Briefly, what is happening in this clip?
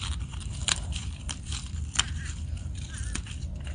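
Spinach leaves being pinched and snapped off by hand: a scatter of crisp snaps, crunches and leaf rustling over a steady low rumble.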